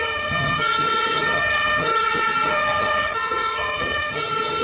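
Fire engine's two-tone siren, sounding continuously and alternating between a high and a low note.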